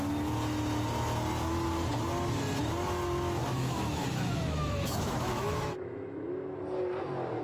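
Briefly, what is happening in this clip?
Off-road race trucks under full-throttle launch, their engines revving hard and pulling up through the gears, the pitch climbing and dropping back at each shift. The sound jumps abruptly several times between segments.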